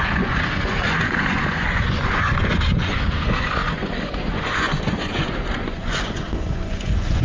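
Wind buffeting the microphone outdoors, an uneven low rumble that rises and falls, with a few brief louder rustles.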